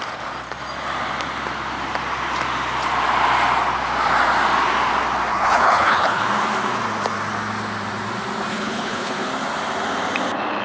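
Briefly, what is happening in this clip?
Cars driving on a road.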